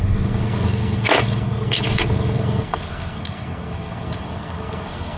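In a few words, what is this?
motor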